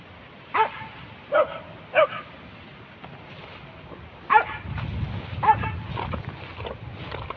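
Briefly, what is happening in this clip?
Hunting dogs barking.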